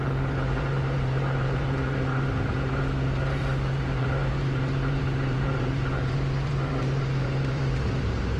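Cessna T210N Centurion's turbocharged six-cylinder engine and propeller at full takeoff power, 2700 RPM and 34.4 inches of manifold pressure, a steady drone through the takeoff roll, heard over the cockpit intercom audio feed. The engine is freshly top-overhauled and being broken in, run high and rich.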